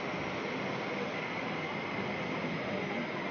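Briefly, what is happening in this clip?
Steady mechanical rumble with a faint high whine, from a 1:16 radio-controlled Kirovets K-700 model tractor driving and dragging a cultivator through sand.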